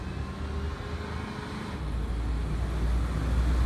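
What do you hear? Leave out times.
1991 GMC TopKick truck's 6.0-litre gasoline V8 driving up.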